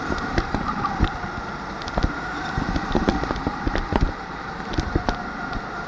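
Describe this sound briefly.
Onboard sound of a rental kart at racing speed. Its motor pitch rises and falls through the corners, with frequent sharp clicks and knocks from the kart as it runs.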